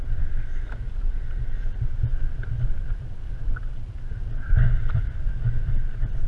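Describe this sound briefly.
Wind buffeting the microphone over water slapping against a plastic sit-on-top kayak hull, an uneven low rumble, with a faint steady high whine above it.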